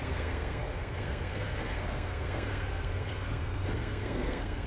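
KTM 890 Adventure R's parallel-twin engine running steadily as the bike is ridden, with a steady rush of wind noise over it.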